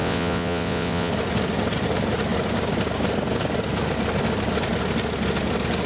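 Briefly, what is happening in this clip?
Lockheed Super Constellation's Wright R-3350 18-cylinder radial piston engines running steadily with propellers turning, a loud, even drone.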